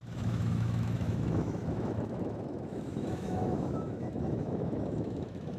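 After a moment's silence, farm tractors' diesel engines running steadily as a column of tractors drives along a road, with a low engine hum.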